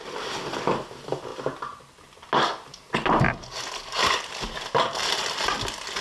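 Cardboard packaging rustling and scraping as a power sander is lifted out of its box and insert, with two sharp knocks in the middle, then a plastic bag crinkling as the tool is unwrapped.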